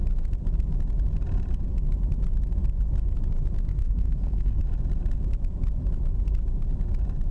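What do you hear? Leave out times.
Car driving, heard from inside the cabin: a steady low rumble of engine and road noise.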